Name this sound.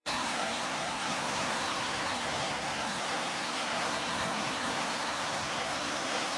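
waterfall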